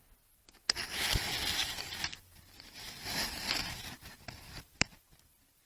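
Handling noise from the camera being moved: a sharp click about a second in, two stretches of rubbing and scraping, and another click about five seconds in.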